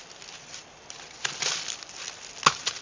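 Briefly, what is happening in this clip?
Machete chopping at brush and soil: a string of irregular sharp strikes, some one at a time and some in quick pairs.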